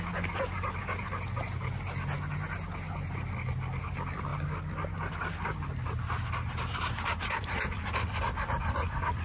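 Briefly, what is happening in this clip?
XL American Bully puppies panting and moving about on grass, with a low steady hum underneath.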